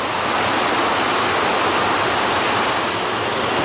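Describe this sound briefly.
Steady roar of a glass bottle production line, machinery and gas burners running together.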